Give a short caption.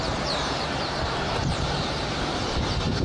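A large flock of small birds calling at once, many short high chirps overlapping, over a steady background rumble, with a few low thumps.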